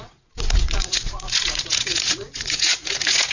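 A foil trading-card pack torn open and its wrapper crinkled, an irregular rustling that starts about half a second in.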